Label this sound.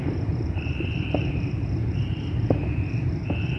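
cricket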